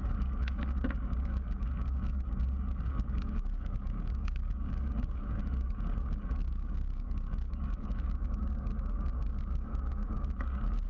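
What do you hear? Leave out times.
Steady low rumble of wind buffeting and tyre-on-asphalt road noise picked up by a bicycle-mounted GoPro while riding.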